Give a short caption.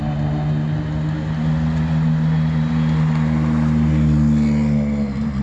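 Ford Fiesta R5 rally car's 1.6-litre turbocharged four-cylinder engine running at low revs as the car rolls slowly past, with a steady pitch.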